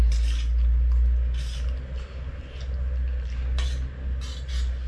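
People eating noodles from steel plates: several short slurping and chewing noises and a sharp clink of cutlery on a plate about four seconds in, over a steady low hum.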